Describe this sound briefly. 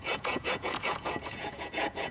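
Folding bow saw cutting through a green sapling pole.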